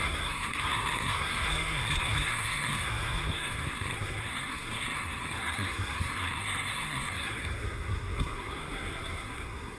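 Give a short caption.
A bicycle coasting fast down a wet paved road: wind rushing over the camera microphone and tyre hiss on the wet asphalt.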